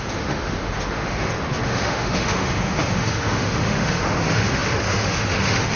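Wind blowing across a phone's microphone: a steady rushing noise with an uneven low rumble.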